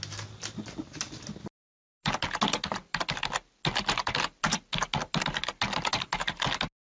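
Typing on a laptop keyboard: soft key clicks at first, then after a brief pause several quick runs of sharper key clicks with short gaps between them, stopping shortly before the end.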